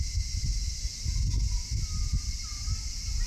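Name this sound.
footsteps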